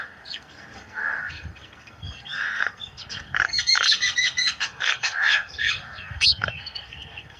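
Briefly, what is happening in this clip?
House sparrows and mynas chirping and calling over and over in short repeated calls.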